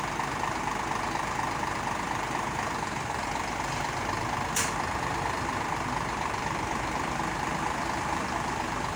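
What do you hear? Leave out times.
Scania crane truck's engine running steadily to drive its truck-mounted hydraulic crane as the boom lifts a forklift.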